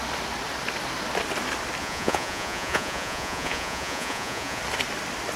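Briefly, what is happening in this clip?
Steady rushing noise of outdoor ambience.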